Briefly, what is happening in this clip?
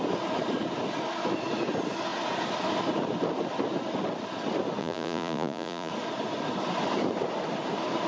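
DB Cargo Class 66 diesel freight train passing close by.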